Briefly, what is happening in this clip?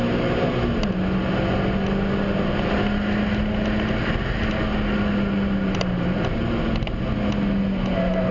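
Suzuki Swift Sport's four-cylinder engine running hard at high revs, heard from inside the stripped-out cabin over tyre and road noise. Its pitch dips and climbs again several times as the car is driven flat out.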